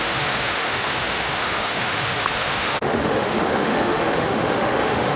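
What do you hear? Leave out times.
Steady rush of running water, with no voices.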